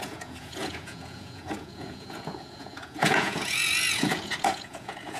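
A small electric motor whirs briefly at a high pitch, about three seconds in, for about a second, amid light clicks and knocks of hard plastic parts being handled.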